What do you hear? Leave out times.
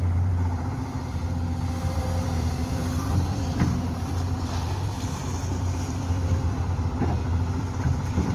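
Hyundai crawler excavator's diesel engine running steadily as the boom swings and the bucket digs, with a few brief knocks.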